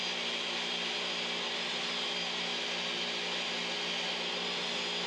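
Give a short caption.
A dust collector runs with a steady motor hum.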